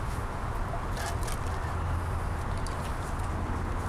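Steady outdoor background noise with a low rumble, and a few faint clicks.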